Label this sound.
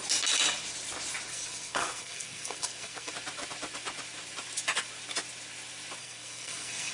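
food mashing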